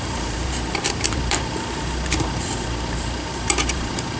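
Small screwdriver and fingers working a tiny screw out of a laptop screen's metal mounting tab: scattered light clicks and taps, the sharpest about one and a half seconds in and a quick cluster near the end, over a faint low hum.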